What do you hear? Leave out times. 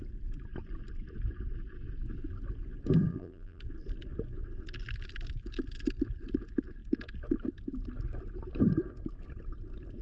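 Muffled sound of water heard through a submerged camera in shallow water: a steady low rumble of moving water with frequent small clicks and knocks, and a few louder knocks.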